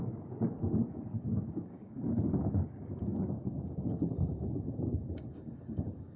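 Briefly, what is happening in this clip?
Thunder rumbling.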